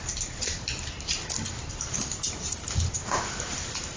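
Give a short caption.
A galgo and a beagle play-wrestling on a wooden floor: scattered scuffling and light clicks of claws and bodies on the floorboards.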